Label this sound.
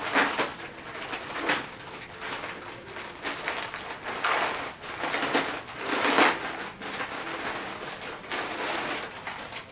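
paper packaging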